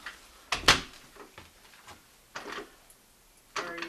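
Front door being tried by its knob: a sharp knock about a second in as the door is jolted against its latch, then a few lighter rattles. The door is locked.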